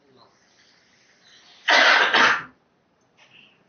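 A man coughs twice in quick succession about two seconds in, close to the microphone.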